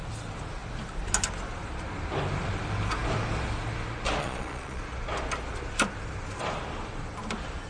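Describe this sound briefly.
Hands working at hoses and fittings in a truck's engine bay: a scattering of short sharp clicks and knocks from parts and tools being handled.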